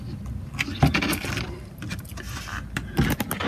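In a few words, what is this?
window jamb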